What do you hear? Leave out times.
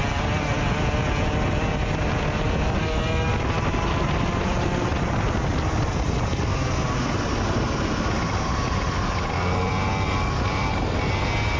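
Racing kart engine heard onboard at racing speed. Its revs climb and drop again and again as the kart accelerates out of corners and lifts into the next ones.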